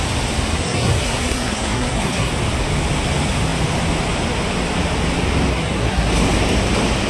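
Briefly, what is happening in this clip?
Road traffic noise: a steady wash of tyres and engines from cars, buses and motorcycles passing on a multi-lane road.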